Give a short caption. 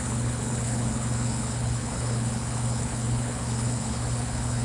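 A steady low hum that stays even throughout, with no distinct knocks or other events.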